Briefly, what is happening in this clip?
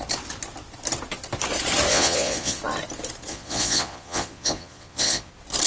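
Desktop handling noise: a run of sharp clicks and taps.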